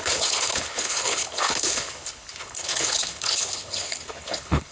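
African elephant browsing on a bush, its trunk tearing off leaves and snapping twigs: a run of irregular crackles and snaps, the loudest about a second in and just before two seconds in.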